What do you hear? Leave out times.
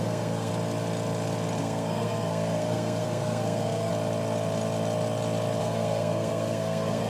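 Small motorboat's engine running steadily at cruising speed, a constant even hum with the boat under way.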